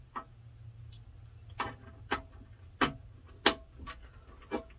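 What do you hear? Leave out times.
Irregular small clicks and knocks of a tumbler press's heating-element cable plug being worked into its socket on the press body.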